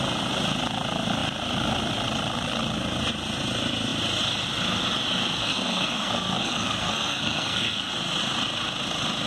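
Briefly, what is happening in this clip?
Light turbine helicopter with a fenestron tail rotor running on the ground: a loud, steady turbine whine over rotor noise.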